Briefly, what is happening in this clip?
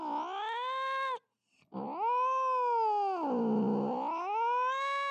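Cat yowling.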